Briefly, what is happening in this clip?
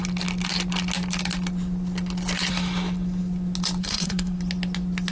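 Plastic lip gloss tubes clicking and clattering against each other and the sides of a plastic storage bin as a hand sorts through them, in irregular sharp clicks. A steady low hum runs underneath.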